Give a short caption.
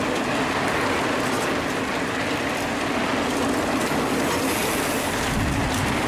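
A large pack of mountain bikes riding over cobblestones: a steady rattling rumble of many tyres and drivetrains.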